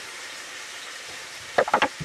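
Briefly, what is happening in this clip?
Chef's knife chopping carrots and celery on a wooden cutting board.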